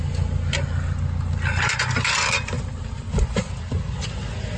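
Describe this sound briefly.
Ceramic plates clinking and knocking against one another as they are handled and stacked, in irregular clusters of sharp clinks, over a steady low hum.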